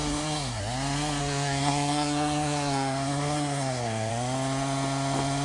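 Husqvarna chainsaw running at high revs while cutting through a fallen hackberry trunk. The engine note dips twice briefly, about half a second in and again near the end, as the chain loads in the wood, then recovers.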